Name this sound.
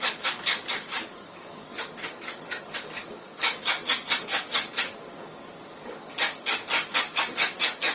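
scraping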